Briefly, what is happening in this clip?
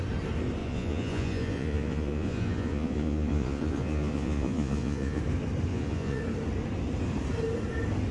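Double-stack intermodal container cars of a CSX freight train rolling steadily past: a continuous loud rumble of steel wheels on the rails, with clickety-clack over the rail joints.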